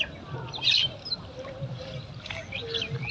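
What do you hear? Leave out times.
Water splashing and dripping as people wade and haul a fine-mesh fishing net through shallow water, with birds chirping.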